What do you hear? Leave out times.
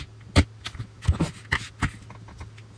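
Hobby knife blade cutting curves into a strip of masking tape on a work mat: faint, irregular small clicks and scratches as the blade presses and drags through the tape.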